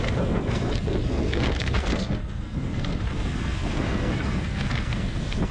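Wind rushing over the microphone of a camera on a mountain bike descending a dirt and rock trail, with a constant patter of knocks and rattles from the bike over rough ground. It eases briefly about two and a half seconds in.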